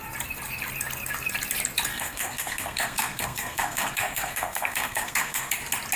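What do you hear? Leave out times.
A small whisk stirring a thin liquid of warm milk, water, sugar and yeast in a glass bowl. The liquid swishes while the whisk clicks rapidly against the glass.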